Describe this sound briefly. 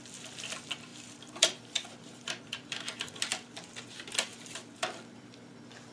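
Irregular clicks and taps of the opened plastic case and parts of a Grundig portable radio being handled and fiddled with, over a low steady hum.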